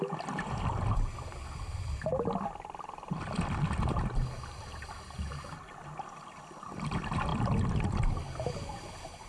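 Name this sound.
underwater noise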